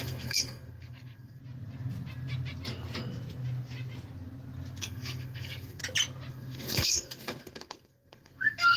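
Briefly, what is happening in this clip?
Fischer's lovebirds and their downy chicks giving short chirps and squeaks.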